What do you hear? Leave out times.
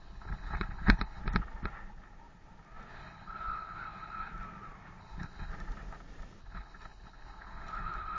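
Mountain bike descending a dirt trail, heard from a camera on the bike or rider: tyres rumbling over dirt and loose stones.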